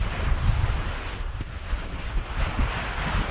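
Rushing, gusty noise of sliding fast down a steep snowfield: snow hissing under the slider, with wind buffeting the microphone as a low rumble.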